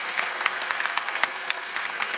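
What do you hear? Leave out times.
Audience applauding.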